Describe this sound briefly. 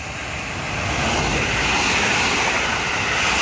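A train passing close by on the station tracks.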